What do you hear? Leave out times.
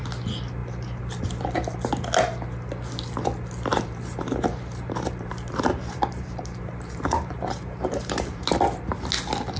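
A German shorthaired pointer gnawing on a beef soup bone.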